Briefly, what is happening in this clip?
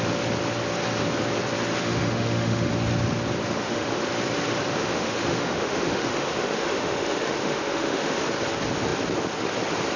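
Small boat's outboard motor running steadily at low speed, with wind on the microphone and water noise.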